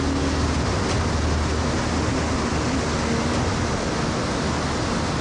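Steady rush and roar of whitewater pouring over rock ledges in a river rapid running at a good level.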